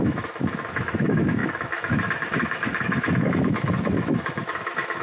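An engine running steadily at idle, a continuous even throb with no change in speed.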